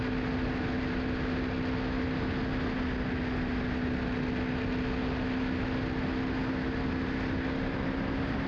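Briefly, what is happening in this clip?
Motorcycle V4 engine of an Aprilia Tuono 1100 Factory R running at a steady cruising speed.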